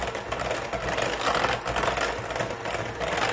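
Electric hand mixer running steadily, its beaters whirring through a thick pumpkin mousse mixture.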